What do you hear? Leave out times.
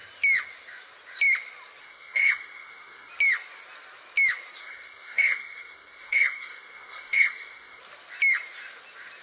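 Jacobin cuckoo (pied cuckoo) calling.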